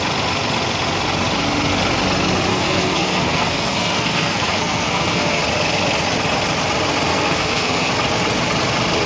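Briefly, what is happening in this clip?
An engine idling steadily, without a break.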